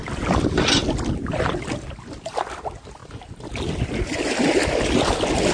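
Wire crab scoop net swishing and splashing through shallow water as it is jabbed after a crab, with wind rumbling on the microphone. The splashing grows louder over the last two seconds.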